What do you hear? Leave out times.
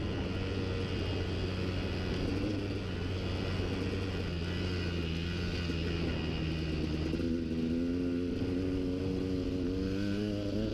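2016 KTM 200 XC-W's two-stroke single-cylinder engine being ridden hard, its pitch rising and falling over and over with the throttle and gear changes.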